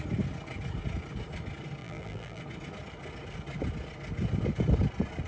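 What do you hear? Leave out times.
Wind buffeting the microphone in irregular gusts over open water, over a low, steady rumble.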